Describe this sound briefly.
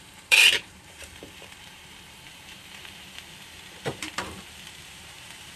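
Metal spatula scraping and knocking against a wok while stir-frying sliced bitter melon, over a steady sizzle.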